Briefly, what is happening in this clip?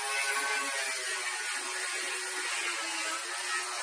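Angle grinder with a flap disc grinding rust off the sheet-steel edge of an old VW bus apron panel: a steady, high motor whine with the hiss of the disc on metal.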